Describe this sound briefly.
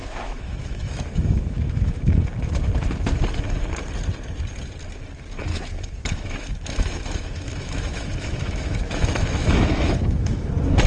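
Downhill mountain bike ridden fast down a dirt trail without a chain: continuous tyre noise over the ground with irregular knocks and rattles from the bike as it hits bumps, over a heavy rushing of wind on the microphone.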